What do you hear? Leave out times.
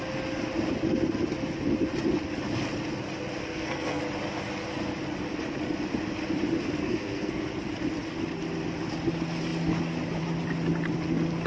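Steady low engine rumble on a small outrigger fishing boat, mixed with wind and water noise.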